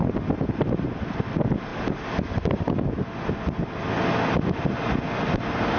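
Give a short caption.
Wind buffeting the microphone over the steady noise of a vehicle on the move. The noise is loud and gusty, rising and falling throughout.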